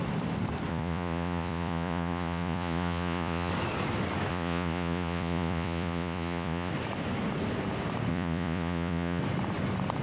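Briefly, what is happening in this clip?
Steady rumbling noise of riding a bicycle: wind buffeting the handlebar-mounted phone microphone, with tyre and road noise from the paved bike lane.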